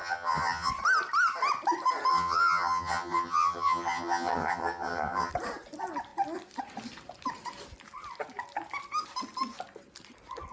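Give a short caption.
A litter of 23-day-old Dalmatian puppies whining and squeaking continuously while they feed from a shared bowl.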